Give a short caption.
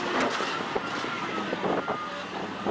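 Heavy wheel loader's diesel engine working under load, with rattling and clatter of earth and stones.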